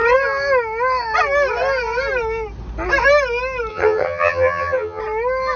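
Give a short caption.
An Alaskan malamute howling over and over in the cabin of a camper van, long wavering howls one after another, worked up by something spotted out of the window.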